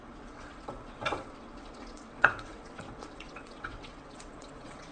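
Cooking oil heating in a frying pan on a gas burner: a faint steady frying hiss with a few sharp pops or clicks, the loudest about two and a half seconds in.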